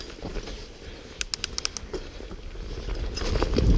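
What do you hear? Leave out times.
Mountain bike descending a dirt singletrack: rumble of the tyres and wind buffeting the microphone, with scattered clicks and rattles from the bike over the rough ground.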